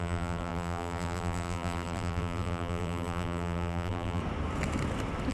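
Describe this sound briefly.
Steady low rumble of city traffic.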